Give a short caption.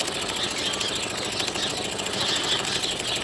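Miniature Stuart ST single-cylinder vertical steam engine running on steam: a fast, dense ticking chatter of its exhaust and valve.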